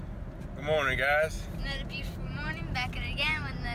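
Steady low rumble of a car driving, heard from inside the cabin. Voices break in over it about a second in and again later.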